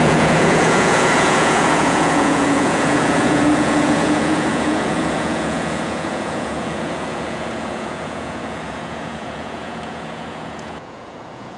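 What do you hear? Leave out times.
East Midlands Railway diesel multiple unit moving slowly past at close range: diesel engines running with a steady transmission whine over the rumble.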